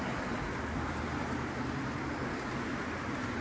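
Steady road traffic from cars passing on the road below, a continuous low rumble of tyres and engines.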